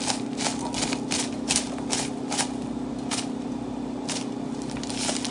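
Momo masala spice powder being shaken out over raw ground chicken: a quick, irregular run of light ticks and crackles, over a steady low hum.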